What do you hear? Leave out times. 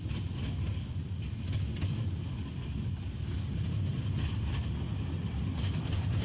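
Small open-sided tourist train rolling along, heard from inside the carriage: a steady low rumble with scattered clicks and knocks from the wheels and carriage.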